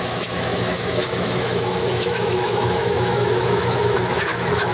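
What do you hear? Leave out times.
A small gold ore milling plant running steadily: a continuous mechanical hum from its motors and drives, with water and slurry running through the spiral classifier.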